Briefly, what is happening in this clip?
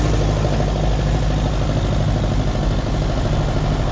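Vintage tractor engines running, a steady low drone whose engine note shifts now and then.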